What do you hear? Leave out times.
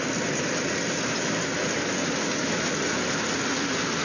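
Zoomlion EH100 tracked rice combine harvester running steadily under load as it cuts rice: an even, loud engine drone with a constant pitch.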